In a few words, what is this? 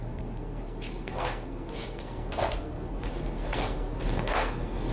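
handling noise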